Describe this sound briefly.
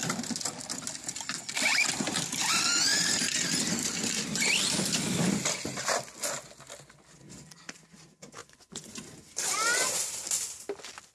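DHK Zombie 8E 4WD brushless RC truck driving, its electric motor giving a whine that rises and falls again and again as it speeds up and slows, with tyre noise and sharp knocks from jumps and tumbles.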